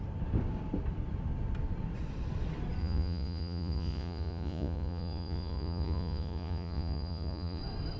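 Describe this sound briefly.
Steady rumble of a passenger train's wheels on the rails, heard from inside a coach by the window, with light scattered knocks.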